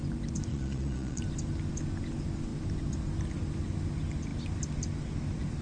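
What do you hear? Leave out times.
A steady low engine rumble with a constant pitch, with many faint, short, high ticks scattered through it.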